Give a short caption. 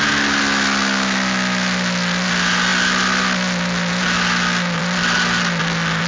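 Motorcycle engine heard from on board while riding.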